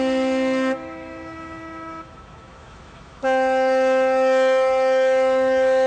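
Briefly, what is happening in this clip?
Ship's horn sounding long blasts.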